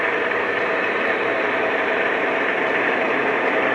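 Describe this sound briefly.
DCC sound decoder in an OO gauge model Class 66 diesel locomotive, playing the engine sound through its small on-board speaker as the locomotive runs with a long train of stone wagons. The sound is steady and thin, with no deep bass.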